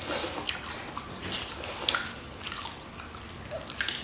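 Wet eating sounds as raw spicy crab and rice are eaten by hand: chewing and lip smacking with scattered short clicks, the sharpest about four seconds in.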